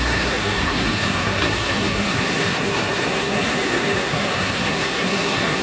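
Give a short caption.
Tractor engine working under load with a New Holland H7230 disc mower-conditioner running behind it, mowing grass after its bearing was replaced, heard from inside the cab as a steady drone with a constant whine.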